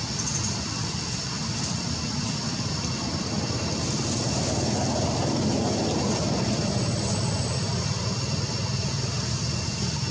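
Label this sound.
road traffic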